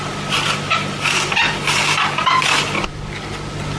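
Apple being peeled by hand: a quick series of short rasping scrapes of the blade through the skin, about three a second, stopping abruptly about three seconds in.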